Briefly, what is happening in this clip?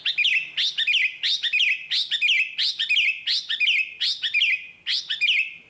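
Female green leafbird (cucak hijau) calling: one rising note.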